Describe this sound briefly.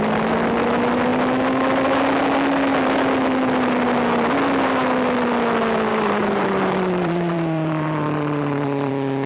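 Motorcycle engine running hard on a racetrack at speed, its revs rising and falling in long slow swells through the corners, under a heavy rush of wind on the microphone.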